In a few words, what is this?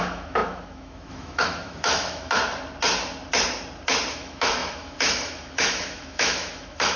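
hammer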